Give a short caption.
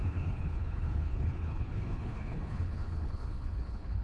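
2022 Kawasaki Z400's 399 cc parallel-twin engine running under way on the road, mixed with wind rush on the microphone.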